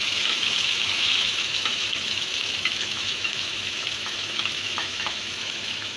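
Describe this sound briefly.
Hot oil sizzling steadily in a frying pan as spice-marinated goat liver pieces are tipped in onto cooked-down tomatoes, with a few light knocks.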